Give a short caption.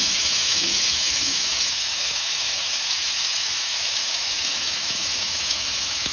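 Diced bell peppers and sliced mushrooms sizzling steadily in bacon grease on a Pit Boss flat-top griddle, with a few brief clicks.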